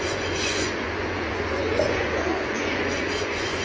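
Silicone pastry brush spreading oil over a non-stick tawa, over a steady background hiss, with one light tap on the pan about two seconds in.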